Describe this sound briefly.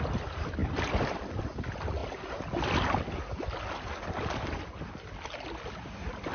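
Someone wading through floodwater.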